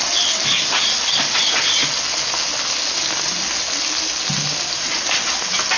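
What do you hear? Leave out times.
Steak frying in a ridged cast iron skillet: a steady sizzling hiss of hot fat.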